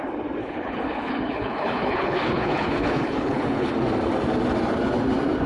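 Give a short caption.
Embraer 195 airliner on final approach, its twin GE CF34 turbofans passing low overhead.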